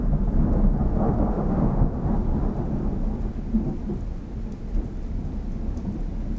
Childhood Home at, Rifle Range Rd, Kidderminster, Worcestershire, UK - A Place From My Life
I am dedicating this sound to this place. I lived here on this grass covered corner plot from my birth in 1946 to 1964. My late brother John was born on this spot in 1950. This was a happy place and full of memories for my family. The title on the map is our original address. The house has gone and whole area completely changed since then.
England, United Kingdom, 17 April 2021